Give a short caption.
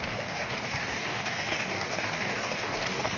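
Rushing water of river rapids and a waterfall pouring over rock ledges, a steady noise of white water.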